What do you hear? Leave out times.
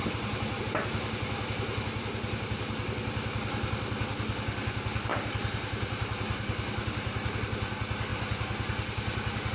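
A band sawmill running steadily while Albasia timber is sawn, a continuous machine drone with a high whine over it. A few short, sharp knocks come at intervals.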